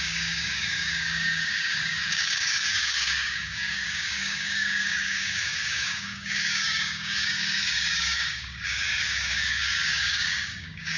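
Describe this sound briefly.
Small DC gear motors of a homemade RC car running with a steady gearbox whine.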